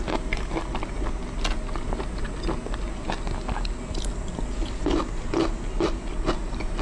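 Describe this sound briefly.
A person biting and chewing whole shell-on prawns close to a clip-on microphone.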